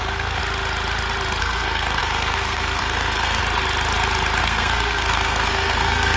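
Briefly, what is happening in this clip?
Massey Ferguson tractor's diesel engine running steadily while pulling a plough, growing steadily louder.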